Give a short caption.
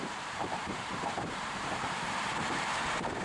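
Wind buffeting the microphone over steady road noise from a car driving at speed.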